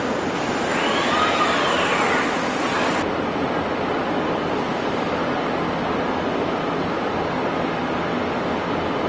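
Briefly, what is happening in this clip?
Car paint-shop machinery noise: a steady hissing roar.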